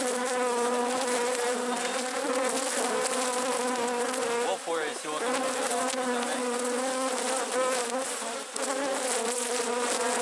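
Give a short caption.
Many honey bees buzzing in a loud, steady drone while a hive is being worked, the hum wavering slightly in pitch.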